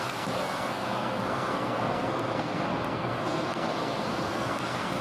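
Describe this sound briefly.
Ice hockey game heard from the stands: a steady wash of skates on the ice and arena noise, with sharp clicks of sticks and puck and spectators' voices.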